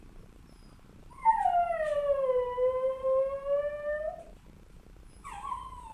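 A dog howling: one long howl of about three seconds that slides down in pitch and turns slightly up at its end, followed a second later by a short, falling whine.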